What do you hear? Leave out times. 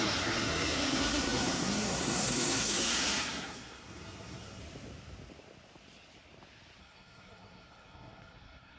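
Airbus A380's four jet engines on final approach with landing gear down, the roar building as the airliner nears, with whining fan tones that slide in pitch as it passes over.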